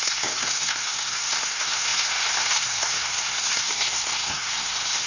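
Chopped onions sizzling in hot oil in a kadai, a steady hiss with faint crackles running through it.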